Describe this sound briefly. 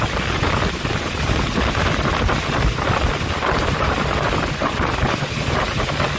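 Motor boat running on a river, a steady low rumble with rushing water, while wind buffets the microphone in irregular gusts.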